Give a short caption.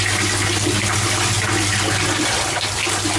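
Water from a handheld spray head running steadily onto soaked Irish moss in a plastic colander, splashing as the seaweed is rinsed and rubbed by hand. A steady low hum runs underneath.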